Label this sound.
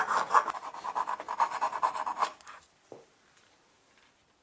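scraper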